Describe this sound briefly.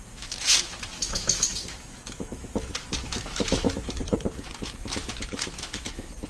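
Aluminium foil crinkling and rustling under hands, with scattered clicks and taps on a plastic cutting board and one sharp knock late on.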